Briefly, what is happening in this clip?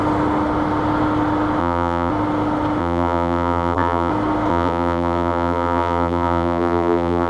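A steady hum with one constant, unwavering pitch over a low noisy drone, running without a break.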